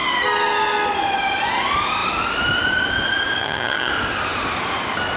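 UK police car siren on wail: a slow sweep that falls, rises and falls again, then holds a steady tone near the end. A short steady tone from a second siren or horn sounds briefly about half a second in.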